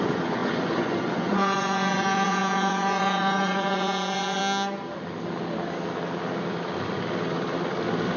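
A ship's horn sounds one long blast of about three seconds, beginning one and a half seconds in and stopping abruptly. Under it and after it runs the steady noise of a hovering helicopter's rotor and engines.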